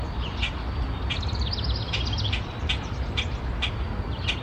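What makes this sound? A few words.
songbird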